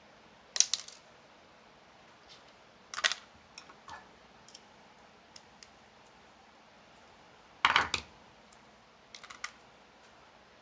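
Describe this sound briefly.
Irregular clicks and taps of small plastic and metal RC car parts and hand tools being handled and set down on a cutting mat while the little chassis is taken apart.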